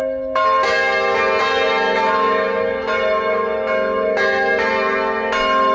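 Church bells pealing: bells struck one after another, about two strokes a second, each ringing on and overlapping the next.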